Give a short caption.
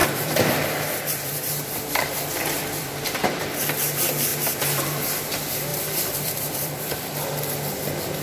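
Steady low machinery hum with scattered knocks, clatters and scraping as crabs and plastic crates are handled on a stainless steel sorting table; a few louder knocks stand out.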